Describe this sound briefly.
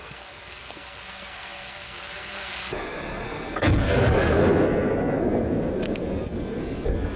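A .50 BMG rifle firing.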